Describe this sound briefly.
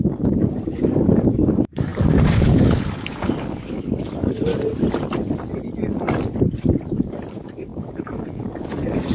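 Wind buffeting the microphone over water sloshing and splashing against a small open boat's hull.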